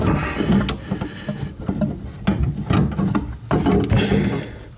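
Hands handling a plastic tub and a pipe-cutting tool under a sink: irregular knocks, clicks and scrapes.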